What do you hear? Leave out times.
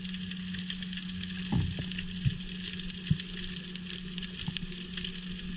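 Underwater ambience on a rocky seabed: the steady crackle of snapping shrimp, a steady low hum, and several sharp knocks.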